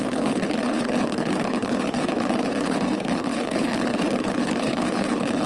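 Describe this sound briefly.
Sustained barrage of fireworks: many rapid bangs and crackles running together into a steady, loud rumble.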